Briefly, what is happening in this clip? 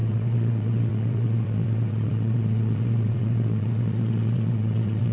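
Steady low hum of room and equipment noise, unchanging throughout, with no other distinct sound.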